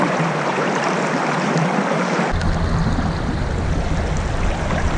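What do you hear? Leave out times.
Shallow stream rushing over rocks close to the microphone.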